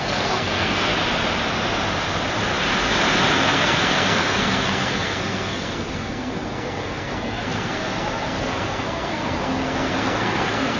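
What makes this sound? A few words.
waves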